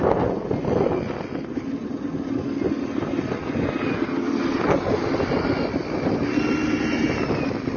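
Quad bike engines running on sand dunes, a steady drone with rough noise beneath it.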